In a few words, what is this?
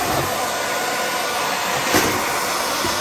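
hair dryer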